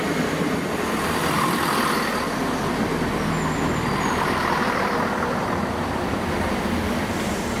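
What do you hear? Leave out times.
Class 170 Turbostar diesel multiple unit running into the station.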